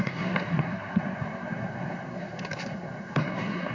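Aerial fireworks shells bursting: two loud booms about three seconds apart, with a few fainter cracks between them.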